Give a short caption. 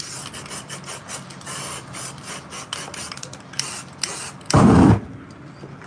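Aerosol spray paint can hissing in a run of short bursts.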